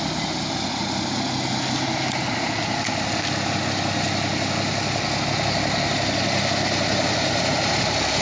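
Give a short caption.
M35A2 army truck's turbocharged multifuel diesel engine running at low revs as the truck drives slowly closer, growing steadily louder.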